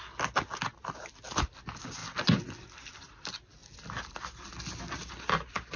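A stiff vinyl pouch being squeezed and handled while fingers work at bending over the metal legs of a fastener inside it: crinkling and scattered small clicks, with one sharp knock a little under two and a half seconds in.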